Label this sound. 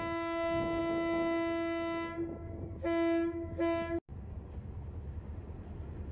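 train horn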